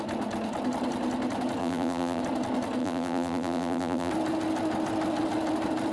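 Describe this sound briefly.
Singer Starlet 6680 home sewing machine running steadily, sewing a stretch stitch that feeds the fabric forward and back.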